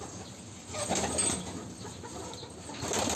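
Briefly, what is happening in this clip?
Domestic pigeons flapping their wings.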